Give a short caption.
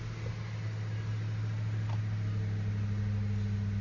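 A few clicks.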